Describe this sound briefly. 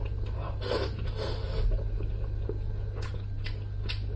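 Close-miked eating sounds: wet chewing and lip smacks on soft braised pork belly, many small irregular clicks, over a steady low hum.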